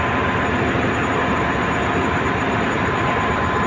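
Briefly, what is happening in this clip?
Loud, steady din of ship's engine-room machinery running, with a few faint steady whines on top.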